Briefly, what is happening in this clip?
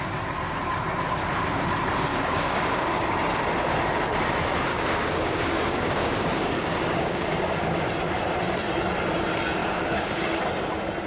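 Small diesel locomotive hauling a passenger coach past on light rail. The engine and the running gear grow louder as the train approaches, are loudest as it passes.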